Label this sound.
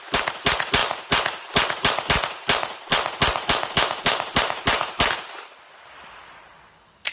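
pistol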